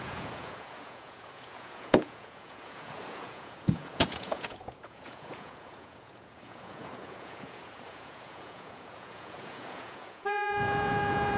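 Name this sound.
car horn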